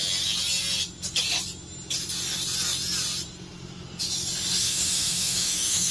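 Cordless rotary tool with a small abrasive disc grinding the rusty steel of a car's windshield pillar. The high-pitched grinding comes and goes as the disc is pressed on and eased off, dropping to a quieter spell a little past halfway before returning strongly.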